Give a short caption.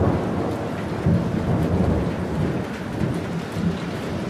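Rain falling steadily.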